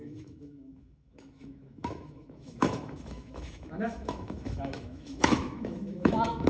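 Badminton racquets striking a shuttlecock in a rally: several sharp, crisp hits in the second half, about a second apart, with players' voices in between.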